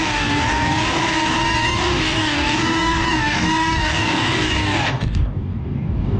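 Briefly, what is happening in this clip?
GEPRC CineLog 35 cinewhoop's brushless motors and 3.5-inch propellers whining, the pitch rising and falling together with the throttle.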